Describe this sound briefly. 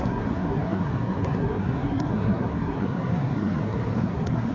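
Steady running noise inside the cabin of an E5 series Shinkansen: an even low rumble and rush from the moving train, with scattered faint clicks and ticks.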